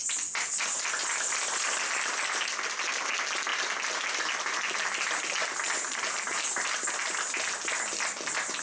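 Audience applauding, breaking out suddenly and holding steady as a dense crackle of many hands clapping.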